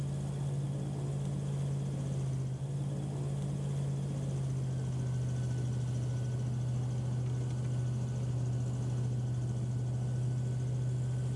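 Airboat engine running at a steady speed, a low unchanging drone.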